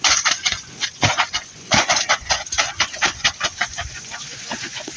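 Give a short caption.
Boots crunching and scraping on packed snow and ice.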